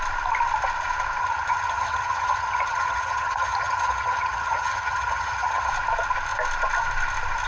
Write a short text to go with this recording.
Hydrophone recording of Riga canal.